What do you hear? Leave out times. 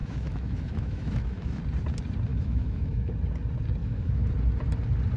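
Steady low rumble of a car's engine and tyres heard from inside the cabin while driving on a rough, unpaved road, with a few faint knocks.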